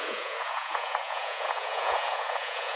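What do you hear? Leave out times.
John Deere combine running as it harvests, heard from a distance as a steady, even rushing noise.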